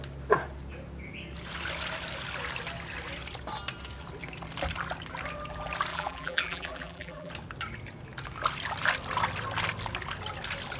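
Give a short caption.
Water splashing and trickling in a stainless steel bowl as raw pork intestines are washed by hand, squeezed and lifted so the water runs off them back into the bowl.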